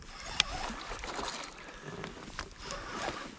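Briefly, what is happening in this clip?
Water splashing and lapping around a small boat as a hooked smallmouth bass thrashes at the surface.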